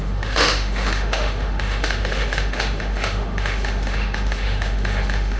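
Small irregular metallic clicks and clinks as a nut is worked by hand on the copper stud of a transformer's low-voltage bushing, with one louder clack about half a second in.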